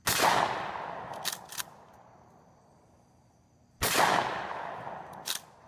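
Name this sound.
shotgun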